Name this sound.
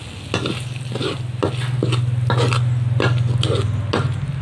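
spatula in wok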